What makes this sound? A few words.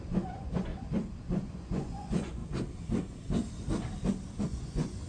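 steam locomotive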